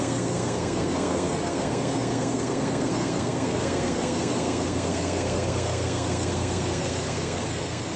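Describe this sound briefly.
CAF NS-07 rubber-tyred metro train at the platform, a steady loud hum and running noise as it closes up and pulls out.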